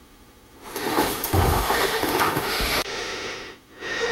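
A man's soft breath close to the microphone, breathed out through the nose, with a brief bump about one and a half seconds in; it cuts off near three seconds and fainter hiss follows.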